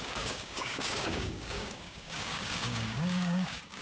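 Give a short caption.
Rustling, crackling and clattering of bagged trash and packaging being rummaged through in a dumpster.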